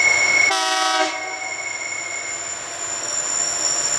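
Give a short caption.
Wheel flanges of a heavy diesel-hauled grain train squealing in high steady tones on a sharp curve, growing louder as the locomotives approach over a low engine rumble.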